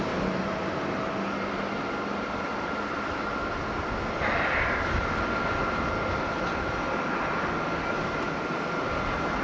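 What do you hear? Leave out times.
Jet engines of a Boeing 777 airliner at takeoff thrust during its takeoff roll and climb-out.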